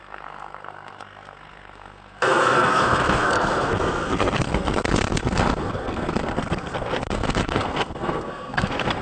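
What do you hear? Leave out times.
A low, steady engine hum.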